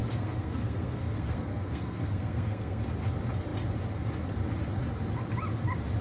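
Young Akita puppies giving a few short, high squeaks and whimpers near the end, over a steady low hum.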